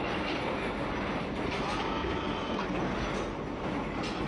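Steady rumbling vehicle-ride noise with irregular sharp clacks every second or so, and a brief faint squeal about two seconds in.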